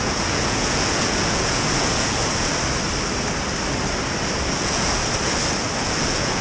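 Steady rush of whitewater through a river rapid, with wind buffeting the microphone.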